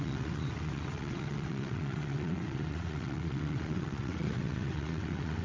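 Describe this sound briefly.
Motorcycles running in a slow group ride, heard from one of the moving bikes: a steady low engine rumble mixed with the noise of riding.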